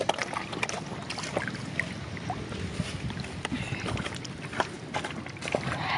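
Fish wriggling and flapping in a shallow muddy puddle: irregular small splashes and wet slaps of water, over a steady low rumble.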